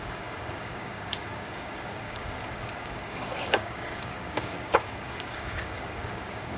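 Paper and cardboard journal pieces being handled and pressed down on a craft mat: a handful of short, sharp clicks and taps scattered over steady low background noise, the loudest about five seconds in.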